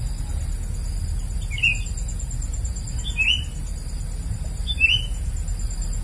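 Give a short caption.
Bird calls.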